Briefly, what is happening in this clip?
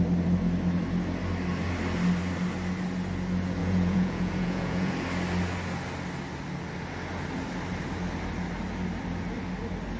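A Great Western Railway diesel multiple unit passing close along the platform, its engines humming steadily under heavy rolling noise.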